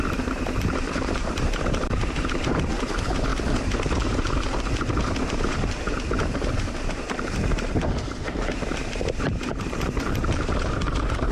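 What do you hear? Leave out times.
Mountain bike riding downhill over a rocky, leaf-covered trail, heard from a camera on the handlebars: the tyres rumble, the bike rattles and knocks over the rocks, and wind buffets the microphone.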